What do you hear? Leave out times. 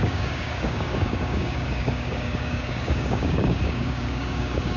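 Train's diesel locomotive engine running steadily.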